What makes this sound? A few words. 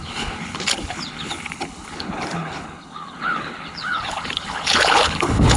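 kayak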